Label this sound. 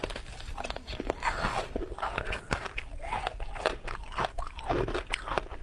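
ice crunching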